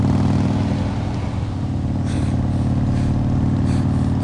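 Harley-Davidson Fat Boy's V-twin engine running steadily at a cruise, a constant low engine note.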